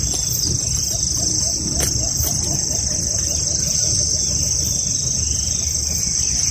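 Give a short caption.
A steady, high-pitched chorus of crickets and other insects.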